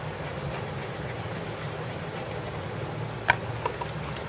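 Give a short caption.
Small plastic brush scrubbing the inside of a water-damaged phone's back panel around the fingerprint-sensor flex, a steady scratchy rubbing that cleans out water residue, over a constant low hum.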